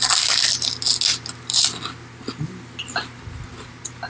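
A fried pork rind (Baken-Ets pork skin) spread with pumpkin seed butter being bitten and chewed: crisp crunching for about the first two seconds, then quieter chewing.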